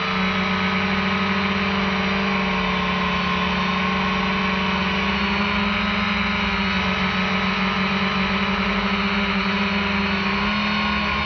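DJI Phantom 1 quadcopter's four electric motors and propellers whirring steadily in flight, heard close up from the GoPro mounted on it. A steady hum whose pitch wavers slightly as the motors adjust.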